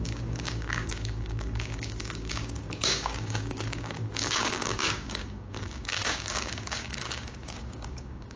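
Plastic wrapper of a trading-card booster pack being torn open and crinkled in the hands. A sharp snap comes about two and a half seconds in, with louder bursts of crinkling around halfway, then it quietens toward the end.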